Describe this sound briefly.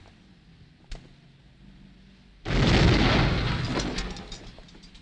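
Two light knocks.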